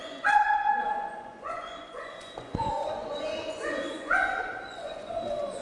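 A dog giving a string of about eight high-pitched yelping cries, each about half a second long. There is a single thump about two and a half seconds in.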